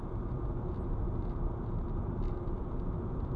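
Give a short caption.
Steady tyre and road noise with a low engine drone, heard from inside a car cruising at highway speed, with a few faint ticks now and then.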